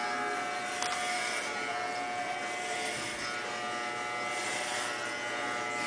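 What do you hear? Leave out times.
Corded electric hair clippers running in a steady buzz while they cut short hair close to the scalp, with a hiss that comes and goes over the hum as the blades pass through the hair.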